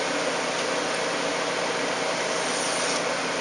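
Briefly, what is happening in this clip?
Steady mechanical hum and hiss of a running machine, such as a fan or air conditioner, filling the room.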